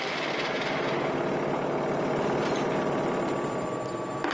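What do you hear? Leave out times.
CNC lathe turning a bagpipe base stock from African blackwood.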